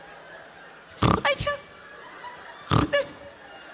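A man imitating a laugh that goes back in on the breath, with barnyard noises: two short loud bursts, the first about a second in, the second near three seconds.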